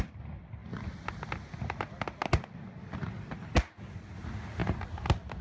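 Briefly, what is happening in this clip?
Aerial fireworks display.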